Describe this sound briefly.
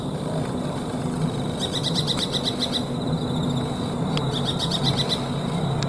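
White-plumed honeyeaters calling.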